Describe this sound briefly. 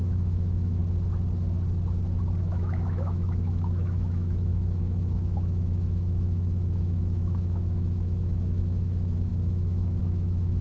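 A steady low mechanical hum of several held tones, unchanging throughout, with a few faint short high sounds over it.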